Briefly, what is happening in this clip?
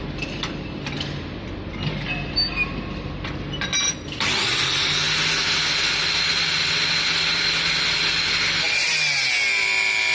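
Bench-mounted angle grinder with a thin abrasive cut-off wheel: handling clicks.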